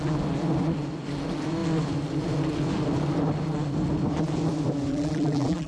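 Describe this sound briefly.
Swarm of wild honeybees buzzing around their hives, a dense, steady low drone.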